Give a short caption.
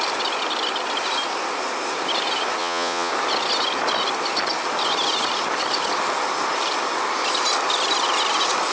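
Airbus A380 jet engines running with a steady rushing noise.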